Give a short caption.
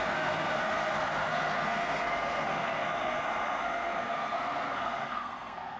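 Prevost H3-45 diesel motor coach pulling away and driving off, its engine fading with distance, the pitch dropping through a gear change and later rising and falling again.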